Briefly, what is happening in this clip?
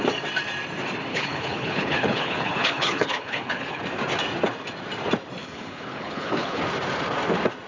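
Goods wagons rolling slowly past close by during shunting: steel wheels knocking over rail joints and points with irregular clanks and bangs, and now and then a thin wheel squeal on the curve.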